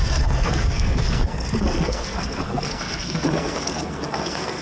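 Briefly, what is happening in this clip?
Water splashing and lapping along a plastic fishing kayak's hull as it is paddled, with wind buffeting the microphone.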